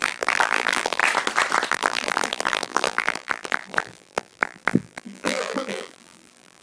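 A small audience applauding: many hands clapping, thinning out to a few last claps about four and a half seconds in, followed by a short noisy burst about five and a half seconds in.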